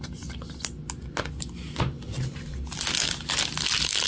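A few faint clicks and taps, then about three seconds in, loud crinkling and tearing as a foil trading-card pack wrapper is pulled open.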